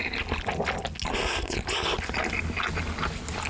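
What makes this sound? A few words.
eating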